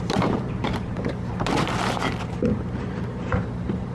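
Items being shifted and settled inside a white gift box lined with tissue paper: about half a dozen scattered light knocks and taps, with some rustling.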